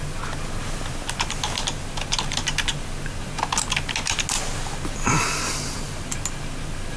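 Typing on a computer keyboard: two quick runs of keystrokes, the second ending in a sharper, louder key press.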